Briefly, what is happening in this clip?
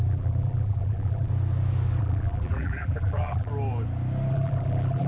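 Polaris General XP 1000's twin-cylinder engine running steadily as the side-by-side drives along, heard from the cab.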